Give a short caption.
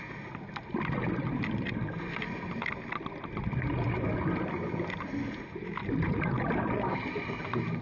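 Underwater sound of scuba breathing through a regulator.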